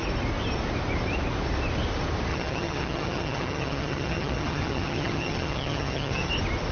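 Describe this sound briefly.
Rural pasture ambience: a steady high insect trill, bursts of bird chirps that come and go, and a steady low background noise.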